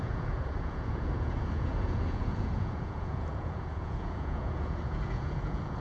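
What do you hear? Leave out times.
Steady road traffic: a continuous rush of passing vehicles, with low engine hum that swells and fades as they go by.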